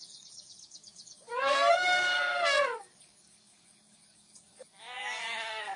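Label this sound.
lamb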